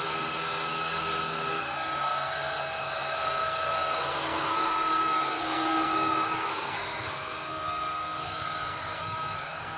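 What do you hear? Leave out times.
Battery-electric scale model Westland Lynx helicopter running, with its motor whine and rotor blades turning steadily.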